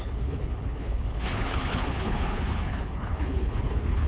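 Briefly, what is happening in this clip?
Street traffic noise: a steady low rumble of vehicle engines.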